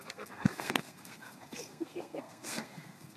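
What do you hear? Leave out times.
Bernese mountain dog puppy panting close to the microphone.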